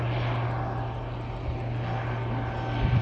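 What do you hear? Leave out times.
Twin-turboprop military aircraft landing.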